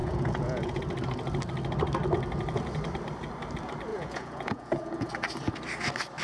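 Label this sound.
bicycle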